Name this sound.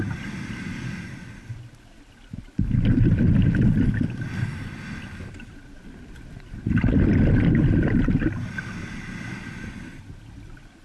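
underwater water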